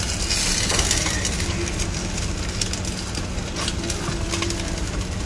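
Metal spoon stirring a thick, wet rice and tomato-sauce mixture in a disposable aluminium foil pan: faint scraping and small ticks of the spoon. A low steady hum sits underneath.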